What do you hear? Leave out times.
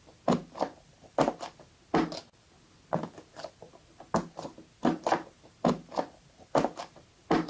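Fingertips pushing in the bubbles of a square silicone pop-it fidget toy, one after another.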